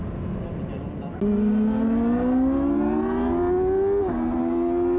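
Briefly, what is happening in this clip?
Sport motorcycle engine pulling away and accelerating through the gears.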